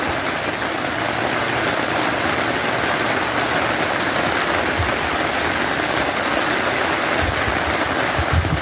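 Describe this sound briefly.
Steady rain falling, a constant even hiss.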